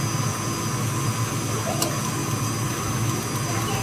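Electric mixer running steadily, beating cake batter as flour and milk are added in turns.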